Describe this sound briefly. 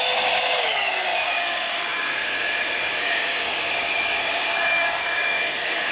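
Revlon One-Step hair dryer brush switched on at its low setting.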